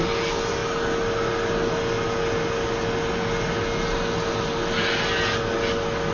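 Electric nail drill running with a steady whine as its sanding bit grinds down a thickened fungal toenail.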